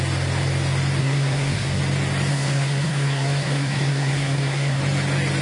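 Truck-mounted borewell drilling rig running steadily, its engine and air compressor droning at a constant pitch while compressed air blasts water and spray out of the borehole.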